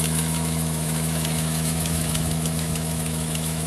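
Engine of a ride-on rice transplanter running at a steady speed, an even, unchanging hum.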